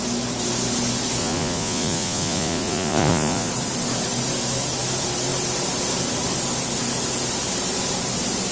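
Skid steer with a broom attachment running: a steady engine drone under a constant hiss, with a brief louder bump about two and a half seconds in.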